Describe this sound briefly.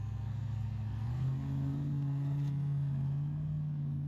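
Engine of a modified off-road trials 4x4 working under load as it climbs a slope.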